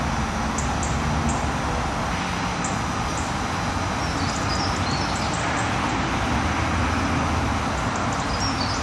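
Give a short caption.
Mini excavator's engine running steadily in the distance under a haze of outdoor noise.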